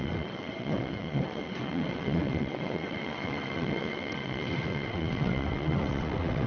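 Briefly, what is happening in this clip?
Electric train running past the platform as it pulls out of the station: a steady rumble with the clatter of wheels over rail joints.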